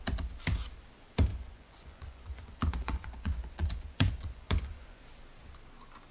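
Typing on a computer keyboard: an uneven run of keystrokes while a password is entered, stopping about four and a half seconds in.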